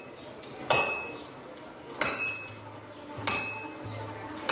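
A hammer striking metal at a steady pace, four blows about 1.2 seconds apart, each blow ringing briefly.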